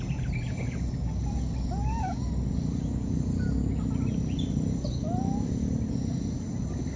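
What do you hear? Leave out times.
Baby monkeys giving a few short, arching coo calls, a baby's call for its mother, over a steady low background noise.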